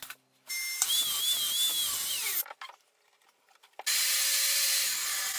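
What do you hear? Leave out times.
A string of short, abruptly cut bursts of cordless drill-driver work on timber: the motor whirs in bursts, its whine rising and falling with the trigger, with clicks and knocks in between.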